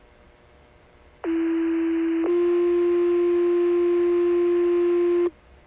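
Two-tone sequential pager alert tones on a fire dispatch radio channel, over faint radio hiss. A low steady tone holds for about a second, then steps to a slightly higher tone held for about three seconds, and it cuts off sharply. These are the tones that set off the firefighters' pagers ahead of a page to the station.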